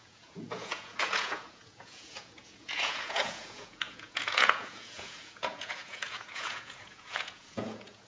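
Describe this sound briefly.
Sketchbook paper pages being turned and handled.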